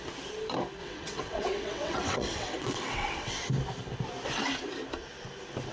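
Scattered small clicks and taps of a glass vape tank being handled and twisted apart, the loudest knock about three seconds in.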